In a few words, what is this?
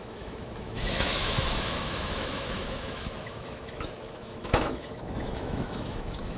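pouring liquid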